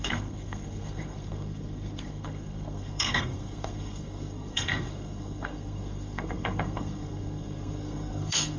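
Wooden spoon clicking and knocking against a small stainless steel saucepan while stirring melted butter with red pepper, a few scattered strokes with a sharper knock near the end, over a faint steady low hum.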